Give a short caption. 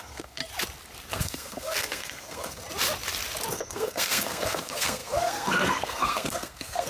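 Axial Deadbolt AX10 RC rock crawler's electric motor and gears whining in uneven bursts as it crawls over rocks, with dry leaves rustling and crunching under its tyres.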